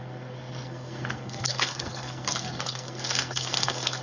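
Foil wrapper of a trading-card pack being torn open and crinkled by hand, faint. It is nearly still for the first second or so, then the irregular crackling builds through the second half.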